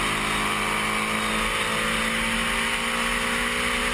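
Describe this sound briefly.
Stock 1972 Honda CB350's air-cooled parallel-twin engine under racing throttle, its pitch climbing slowly.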